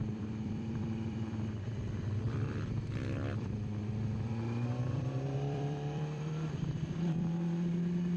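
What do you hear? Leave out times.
Superbike engine heard from onboard on a race track: the engine note falls as the bike slows for a bend.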